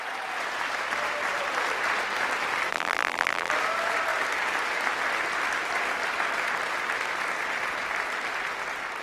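Large crowd of legislators applauding in a standing ovation: a dense, steady clapping that dies away in the last second, with a few voices calling out in it.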